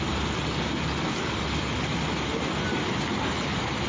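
Intercity coach bus engine running steadily as the bus pulls slowly away from the terminal across the yard.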